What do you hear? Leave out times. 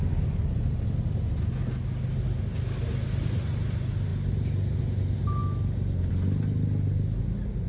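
Heavy diesel engine of a Komatsu bulldozer running steadily while working.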